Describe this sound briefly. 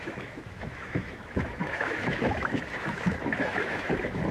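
Sea water sloshing and lapping against a small boat's hull, with irregular small knocks and splashes.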